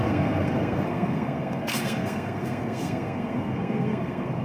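Steady supermarket background noise, a low even rumble and murmur, with one sharp click about one and a half seconds in and a few faint taps just after.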